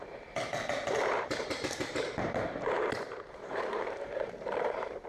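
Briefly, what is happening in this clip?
Paintball markers firing in rapid strings of shots.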